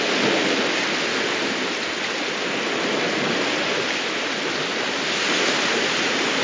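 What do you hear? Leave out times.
Ocean surf washing onto a beach.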